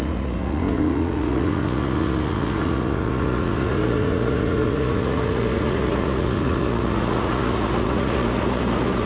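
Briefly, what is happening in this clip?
Small motorcycle engine pulling away.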